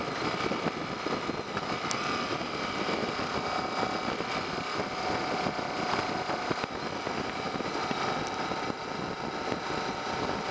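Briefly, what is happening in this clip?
Yamaha XV750 motorcycle's V-twin engine running at cruising speed.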